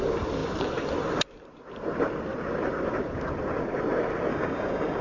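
Steady outdoor rumbling noise with wind buffeting the microphone. The sound cuts out abruptly for about half a second, a little over a second in, then resumes.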